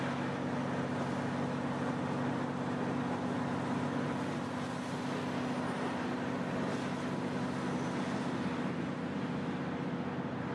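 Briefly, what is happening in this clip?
A KiHa 40 diesel railcar's original DMF15HSA engine running under power, heard from inside the car as a steady drone over the rumble of wheels on rail.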